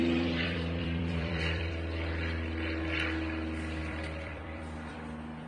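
A steady low mechanical drone, loudest near the start and slowly fading.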